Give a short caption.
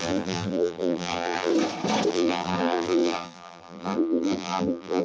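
Old Polish pigeons cooing repeatedly in a small loft, several birds overlapping.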